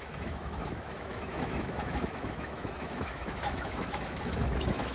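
Open-top Jeep driving along a rough dirt trail: steady low rumble of the engine and tyres on the dirt.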